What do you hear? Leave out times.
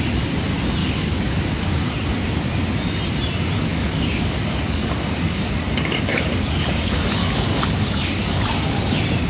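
Steady forest ambience: insects trilling continuously over a low, even rush of flowing river water.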